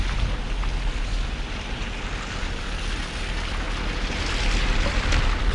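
Wind buffeting the microphone of a camera riding on a moving car's roof, a steady low rumble that eases a little midway, with a short knock near the end.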